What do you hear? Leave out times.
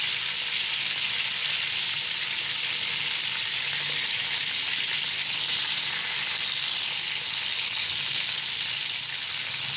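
Sliced onions sizzling steadily in hot oil in an aluminium karahi, added a few at a time.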